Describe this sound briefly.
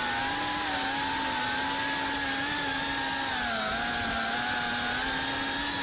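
Geprc Cinelog 35 FPV drone's brushless motors and propellers whining steadily in flight, the pitch wavering gently up and down with the throttle, over a steady hiss.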